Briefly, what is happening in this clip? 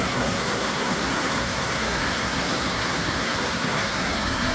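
Water from a reservoir at full capacity spilling over its spillway, a steady rushing noise.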